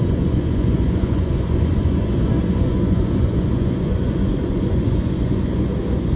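Backpacking gas canister stove burning steadily under a pot, a constant rushing hiss.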